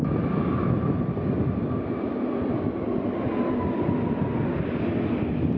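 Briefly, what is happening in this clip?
Airbus A321-211's CFM56 jet engines running: a steady roar with a high whine that slowly falls in pitch, mixed with wind noise on the microphone.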